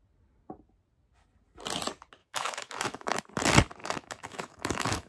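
Schleich Eldrador Mini Creatures blind bag wrapper crinkling and tearing as it is handled and ripped open, a quick, uneven run of crackles starting about two seconds in.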